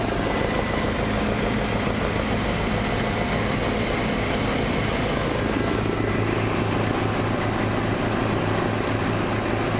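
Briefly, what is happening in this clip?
Helicopter engine and rotor noise heard from inside the passenger cabin, loud and steady throughout, with a thin high whine running above it.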